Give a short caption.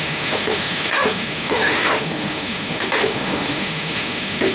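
Capsicum bhaji sizzling in oil in a pan while a spatula stirs it. A steady sizzle runs under irregular scrapes and taps of the spatula against the pan.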